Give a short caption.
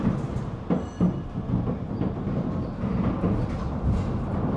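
Tram running on its rails, heard from on board.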